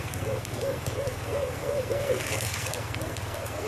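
Wood fire crackling faintly, with a run of about a dozen short rise-and-fall calls, about three a second, over a steady low hum.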